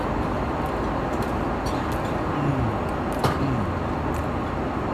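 Steady roar of an airliner cabin in flight, the even noise of the engines and air rushing past the fuselage, with a few light clicks and one sharper click about three and a half seconds in.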